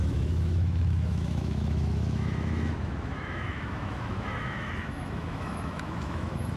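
Steady low rumble of a motor vehicle engine, easing off about two and a half seconds in, with a few brief voices.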